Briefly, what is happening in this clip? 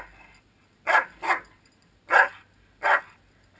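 A dog barking in short, sharp barks.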